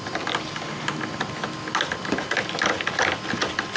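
Hand screwdriver driving a screw into a wall-mounted metal port fitting: a run of irregular light clicks and taps of the tool and metal, louder in the second half.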